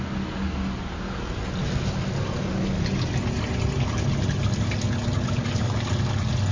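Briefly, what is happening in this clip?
Sharp top-loading washing machine powered up on its spin timer, giving a steady low hum with water trickling, while the spin tub does not turn.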